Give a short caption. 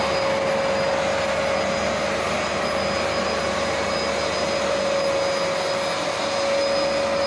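Vax upright carpet cleaner running continuously with a steady motor whine.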